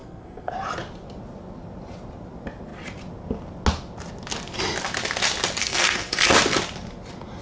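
A foil trading-card pack wrapper being torn open and crinkled. It starts with a sharp tap about halfway through, and the crinkling and ripping is loudest shortly before the end.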